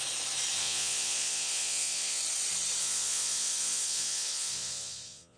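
Table saw ripping a long, thick wooden board lengthwise, a loud, steady hiss of the blade cutting through the wood that cuts off near the end.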